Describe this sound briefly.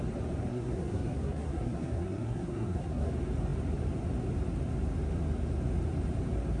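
Steady low rumble inside a moving city bus: engine drone and road noise heard from a passenger seat.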